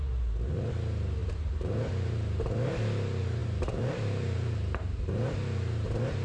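2016 Subaru WRX STI's turbocharged 2.5-litre flat-four revved in repeated throttle blips, about one a second, through an Invidia Q300 full aftermarket exhaust, with a rally-like sound. Two sharp exhaust pops crack out in the second half.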